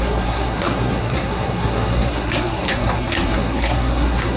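Mouth chewing a fried Popeyes chicken nugget: faint wet chewing with a dozen or so small scattered clicks.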